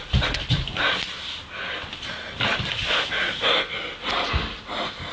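Rapid, rough panting breaths, with heavy thumps and scuffling in the first moment.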